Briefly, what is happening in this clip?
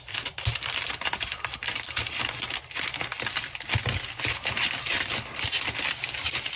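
Plastic poly mailer envelope crinkling and tearing as it is slit with a hobby knife and pulled open by hand: irregular crackles and rips.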